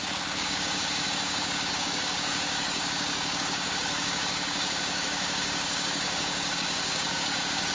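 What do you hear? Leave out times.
Large sawmill band saw running steadily, its blade sawing through a very large log. It makes an unchanging drone with several steady hum tones.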